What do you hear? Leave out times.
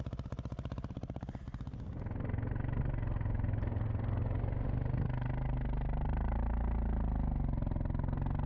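Snow bike's dirt-bike engine (a dirt bike fitted with a Timbersled track kit) running at a steady, even idle.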